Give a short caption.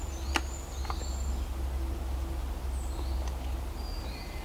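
Woodland birdsong: many short high chirps and trills from small birds, scattered throughout, over a steady low rumble.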